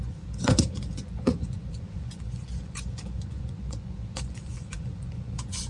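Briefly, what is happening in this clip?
Paper cutouts being handled, glued and pressed down on a cutting mat.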